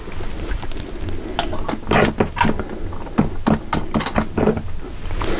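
Fingers handling a small plastic scale-model engine, giving an irregular run of light clicks and taps.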